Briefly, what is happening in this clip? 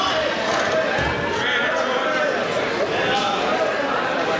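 Echoing gymnasium din of many overlapping voices talking and calling out at a wrestling meet.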